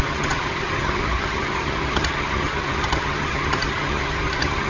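Computer mouse clicking while working through menus and dialog boxes: a handful of short clicks, several in quick pairs, over a steady low hum.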